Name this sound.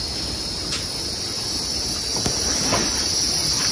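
insects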